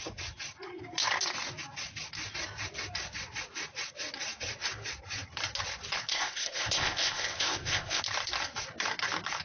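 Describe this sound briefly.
Short hisses of an aerosol spray-paint can, about six in all, between steady rapid rubbing and dabbing of paper on the freshly sprayed paint.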